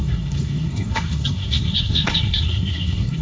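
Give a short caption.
Insects trilling on and off in one high, even band over a steady low rumble, with scattered faint clicks.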